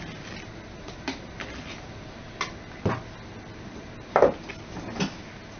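Irregular clicks and knocks of a wire whisk against a plastic mixing bowl while batter is stirred, the loudest knock about three-quarters of the way through.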